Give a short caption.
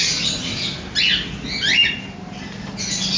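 A flock of cockatiels calling, many short chirps and squawks overlapping one another, over a low steady hum.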